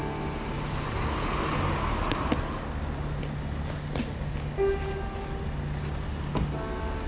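Road traffic noise with a steady low rumble, and a passing vehicle's hiss swelling and fading about a half to two and a half seconds in.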